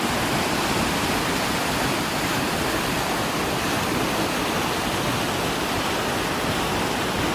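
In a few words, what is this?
river rapids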